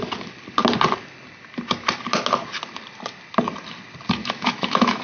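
A metal spoon stirring thick, sticky slime in a plastic tub, with irregular knocks and scrapes against the tub's sides.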